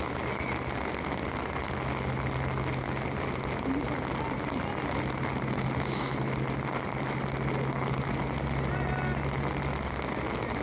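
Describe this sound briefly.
Steady rain falling, a dense continuous patter of drops close to the microphone.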